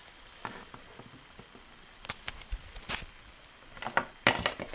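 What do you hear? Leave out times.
Plastic Littlest Pet Shop toy figures being handled and moved on a wooden tabletop: scattered light taps and knocks.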